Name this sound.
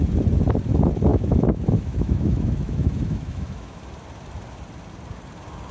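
wind noise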